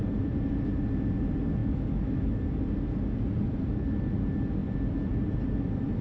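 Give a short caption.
Airliner cabin noise of an Airbus A319 with CFM56 jet engines: a steady, loud rush of engine and airflow noise with a steady fan whine over it.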